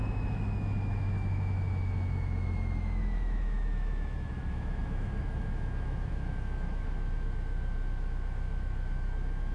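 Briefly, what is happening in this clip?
Piper PA-28-180's four-cylinder Lycoming engine heard in the cockpit as power comes off on short final.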